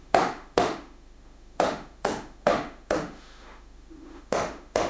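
About eight sharp hand claps in twos and threes with short pauses, each followed by a brief room echo. They are clapped at different sides of the microphone to test its stereo pickup.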